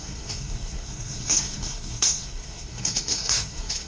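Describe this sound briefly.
Hands working at a floppy drive's small plastic and metal parts: irregular clicks, ticks and light rattles, with a couple of sharper snaps, as a part is worked loose.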